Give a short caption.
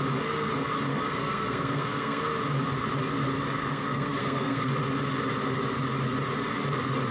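Electric countertop blender running steadily, its motor whirring as it blends a full jar of cantaloupe shake.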